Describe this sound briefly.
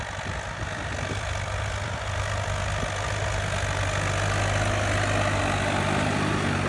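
Farm tractors' diesel engines running under load while pulling a cultivator and disc harrow through tilled soil, with a steady low engine hum.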